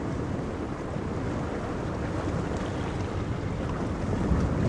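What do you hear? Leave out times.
Steady rushing noise of surf on a pebbly shore mixed with wind buffeting the microphone, even throughout with a heavy low rumble.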